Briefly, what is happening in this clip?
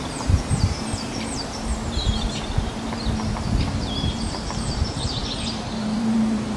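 Several small songbirds in woodland call and sing with short chirps and quick down-slurred notes all through.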